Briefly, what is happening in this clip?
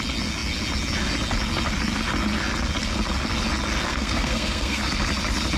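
Canyon Spectral CF mountain bike ridden along a dirt trail: steady wind buffeting on the action camera's microphone over tyre noise, with small knocks and rattles from the bike.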